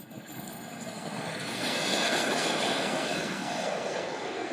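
Small gas turbine of a radio-controlled model jet taking off and climbing away: a thin high whine over a rushing jet noise. The noise swells to its loudest about two seconds in as the jet passes, then drops in pitch and eases off as it climbs.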